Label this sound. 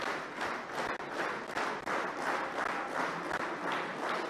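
audience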